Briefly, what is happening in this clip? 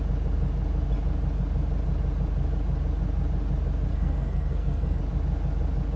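Steady low rumble heard from inside a car in city traffic.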